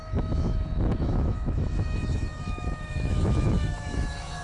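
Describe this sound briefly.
Electric motor and propeller of an RC flying wing running on 700 watts from a 4S LiPo, heard as a steady high whine with several tones that shift in pitch as the plane moves.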